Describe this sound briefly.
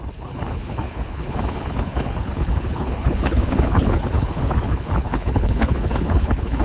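Wind rushing and buffeting against a microphone held out the window of a NueGo electric bus moving at highway speed, with a deep rumble and crackling gusts.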